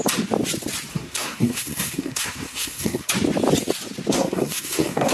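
Hand hoe chopping and scraping into gravelly sand as a pit is dug, with a sharp strike about once a second and lighter scrapes between.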